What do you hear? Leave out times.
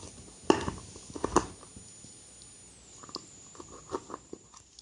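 Dog gnawing and chewing a dried beef gullet chew.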